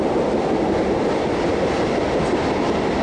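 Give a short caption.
A freight train rolling past, its wheels clacking steadily over the rail joints.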